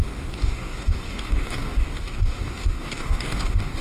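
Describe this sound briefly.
Dog sled running over snow: a steady scraping hiss from the runners.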